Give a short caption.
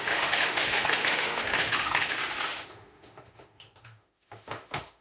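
Vacuum cleaner running with a steady motor and airflow noise.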